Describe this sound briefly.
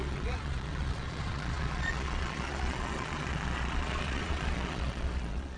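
Road vehicles running close by.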